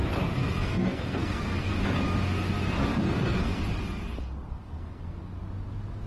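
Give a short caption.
John Deere 350D LC excavator's diesel engine running hard with a steady high whine, with scattered knocks and clanks as the bucket works broken asphalt chunks.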